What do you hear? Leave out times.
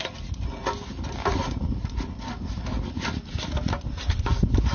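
Irregular clicks, crackles and rustles from handling things beside a small camp brazier burning pine cones.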